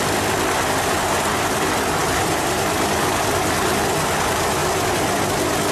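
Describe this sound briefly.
Antonov An-2's nine-cylinder radial engine and propeller running steadily at idle, soon after the engine's first start in many years.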